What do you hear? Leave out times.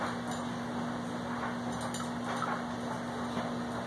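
Scattered light clicks and taps from puppies moving about a wire pen with metal food bowls, over a steady low hum.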